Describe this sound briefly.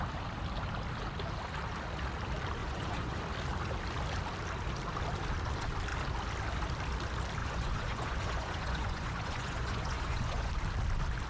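Shallow, fast-running river rushing and rippling over its bed in a steady, even wash of water noise.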